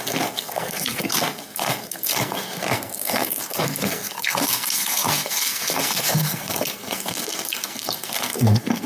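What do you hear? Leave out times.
Close-miked chewing of roast chicken: wet mouth clicks, lip smacks and bites in quick irregular succession.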